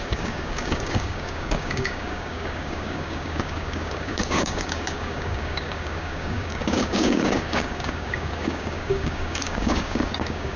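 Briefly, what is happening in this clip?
A cardboard shipping box being opened by hand: packing tape cut and torn, cardboard and wrapping scraping and rustling, with scattered clicks.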